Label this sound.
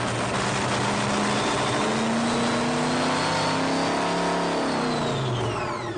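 drag racing engine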